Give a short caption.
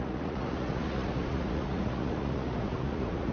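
Sea surf washing onto the shore: a steady, continuous rush of waves.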